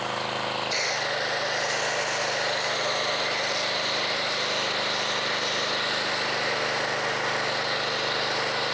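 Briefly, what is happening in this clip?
Pressure washer running and spraying car-wash soap through an MTM foam cannon.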